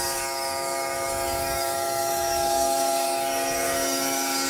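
SawStop table saw running with a steady whine while a board is fed across the blade, cutting a 3/4-inch-wide, quarter-inch-deep dado.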